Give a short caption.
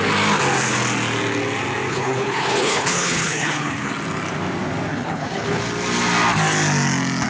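Several stock cars racing around a short oval, their engines running hard and overlapping.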